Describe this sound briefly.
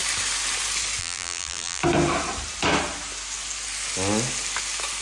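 Food sizzling as it fries in a pan, a steady hiss.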